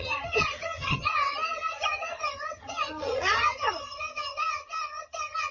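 A high-pitched voice talking rapidly without pause, with a brief low thump about half a second in.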